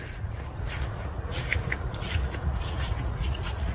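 Low steady outdoor rumble with faint footsteps on grass and a couple of light ticks about halfway through.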